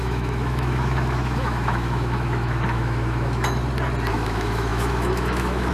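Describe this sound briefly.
M5 high-speed tractor's Continental six-cylinder petrol engine pulling hard under load as the tracked tractor climbs a bank towing a field gun, with clatter from its steel tracks.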